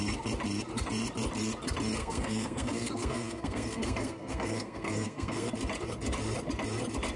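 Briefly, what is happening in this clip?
Fairbanks-Morse 6 hp hit-and-miss stationary engine running, with a regular, repeating exhaust beat.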